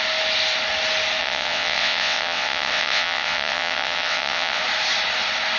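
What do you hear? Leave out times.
Airliner engines running steadily.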